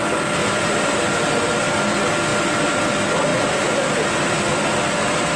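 HQ-J10 biomass sawdust burner firing a steam boiler, running with a steady, loud rushing noise and a few faint steady tones over it.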